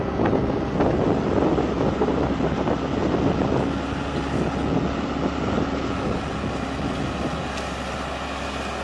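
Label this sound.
tractor engine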